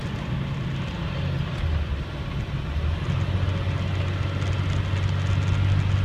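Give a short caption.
Diesel engine of a 2005 Blue Bird Vision school bus running under way, heard from the driver's seat, with road and cabin noise. It is a steady low drone whose pitch changes in steps a few times.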